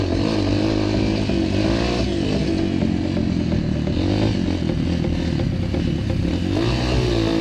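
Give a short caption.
Dirt bike engine revving up and down as the bike is ridden along a rough dirt trail, heard from on the bike.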